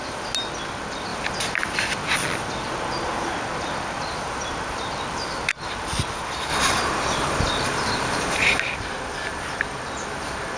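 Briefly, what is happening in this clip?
Outdoor background ambience: a steady faint hiss.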